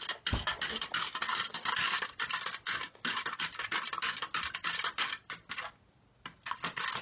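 Plastic spoon stirring borax into water in a clear plastic cup, a rapid run of clicks and scrapes as it knocks against the cup's sides while the borax dissolves. It pauses briefly about five and a half seconds in, resumes, and stops near the end.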